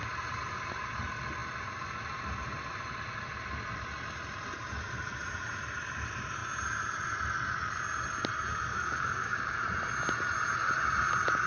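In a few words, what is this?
engine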